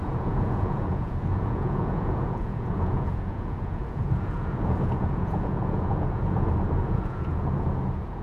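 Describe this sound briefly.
Steady road noise of a 2023 Tesla Model Y, an electric car, at highway speed: a continuous low tyre and wind rumble with no engine note.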